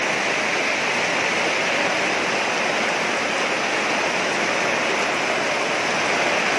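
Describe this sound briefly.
Steady rain falling, an even hiss that holds level throughout.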